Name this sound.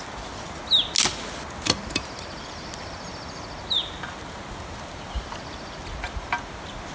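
stick snapping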